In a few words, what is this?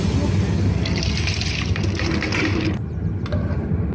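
rice pouring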